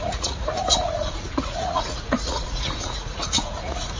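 Wooden spatula stirring thick palm-fruit pulp in an iron wok, with scraping and clicking strokes against the pan. Short animal calls sound several times in the background.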